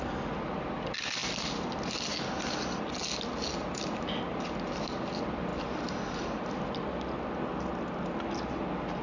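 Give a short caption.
Pappadam being broken and crushed by hand.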